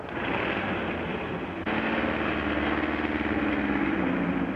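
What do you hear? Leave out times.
Horses galloping and an early motor car driving on a dirt track, heard through the hiss of an old film soundtrack.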